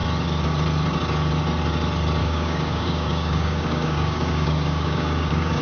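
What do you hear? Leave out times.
Outrigger boat's (bangka's) engine running steadily under way, an unbroken even drone.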